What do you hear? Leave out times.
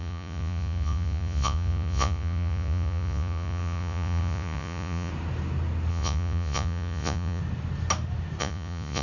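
Ice being chipped and broken up in an insulated cooler with a handheld tool.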